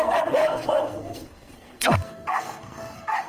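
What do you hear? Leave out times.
Dogs barking repeatedly in short runs, set off by a strange dog walking past their houses.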